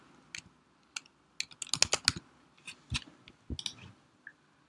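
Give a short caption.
Typing on a computer keyboard.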